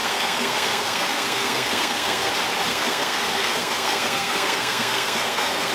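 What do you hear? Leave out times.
Steady rush of water pouring from a wooden flume onto a waterwheel, an even splashing noise with no breaks.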